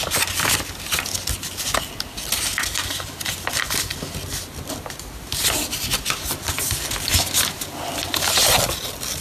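Sheet of A4 paper being folded and creased by hand: faint rustling and crinkling with scattered small crackles as the fold is pressed flat.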